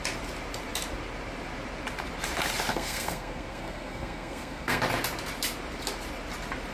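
Picture-card backdrops of a cardboard puppet theatre being lifted out and slotted in: light knocks and rustling, with a rustle about two and a half seconds in and a cluster of louder knocks about halfway through, over a steady low hum.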